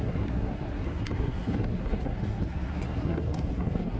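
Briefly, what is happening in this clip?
Steady wind buffeting a rider's camera microphone while riding at race speed on a road bicycle.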